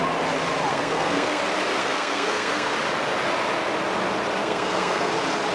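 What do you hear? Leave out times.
Race car engines running on the circuit.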